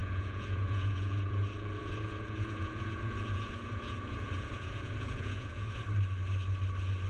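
Car driving at speed: steady engine and tyre noise with wind on the microphone.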